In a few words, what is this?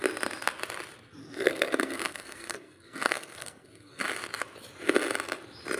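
chewing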